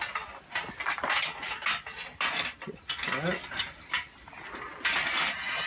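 Galvanized steel press stand of a hand-operated ratchet briquette press being handled and lowered onto stone paving: irregular metal clanks, clicks and rattles from the frame, handle and loose parts, busier about four and a half seconds in.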